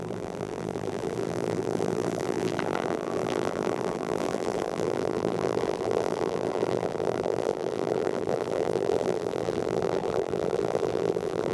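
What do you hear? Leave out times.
R62A subway train pulling into a station.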